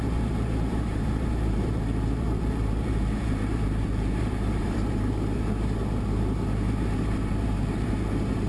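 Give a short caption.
Cessna 172RG's piston engine and propeller running at a steady low drone, heard inside the cockpit, throttled back for a simulated engine failure on the landing approach.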